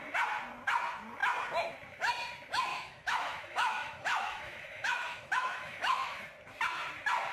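Pug puppy barking over and over at a toy tank: short, sharp barks about two a second.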